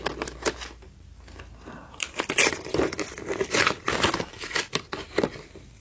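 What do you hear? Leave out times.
Clear plastic blister packaging crinkling and crackling as hands press and pull at it.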